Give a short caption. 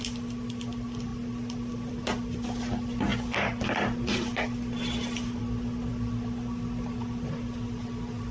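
Handling of a cardboard knife box and a folding knife.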